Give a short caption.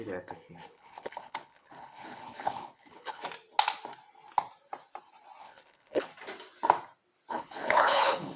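Soldering iron and spring-loaded desoldering pump being handled over a circuit board.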